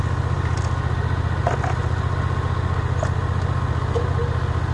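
A rice transplanter's small engine running steadily while the machine plants seedlings in a flooded paddy, with a fast, even beat.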